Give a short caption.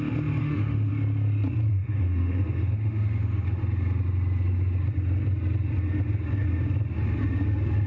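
Honda VTR V-twin motorcycle engine running at steady cruising revs, heard from the rider's seat.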